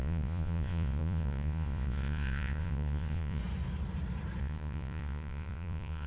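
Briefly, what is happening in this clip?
Freight train passing with a diesel locomotive pushing as a rear DPU: a steady low engine rumble with the noise of rolling freight cars.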